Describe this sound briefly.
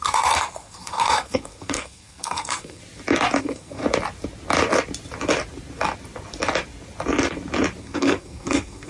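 Biting into a large lump of dry chalk.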